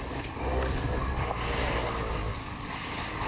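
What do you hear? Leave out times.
Yamaha TDR 125's two-stroke single-cylinder engine running under riding load, its revs rising and falling with the throttle.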